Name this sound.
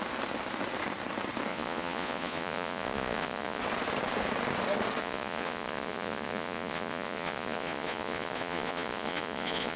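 rain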